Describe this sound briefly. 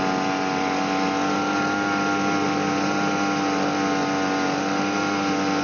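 Echo handheld leaf blower's two-stroke engine running on its freshly cleaned and rebuilt barrel-type carburetor, with the blower fan's air rush.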